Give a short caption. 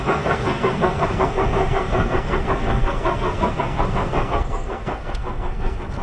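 Steam-hauled passenger train pulling away.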